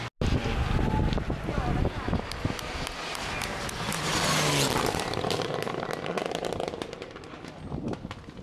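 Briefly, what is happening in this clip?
Rally car engine on a special stage.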